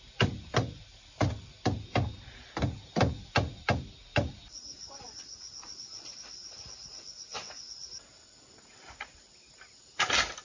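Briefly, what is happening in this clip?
A hand tool striking bamboo.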